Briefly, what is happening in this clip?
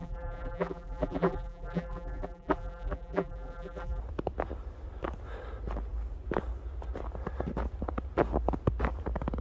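Footsteps on a snow-covered path at a steady walking pace.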